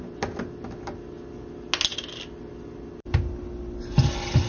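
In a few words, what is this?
faucet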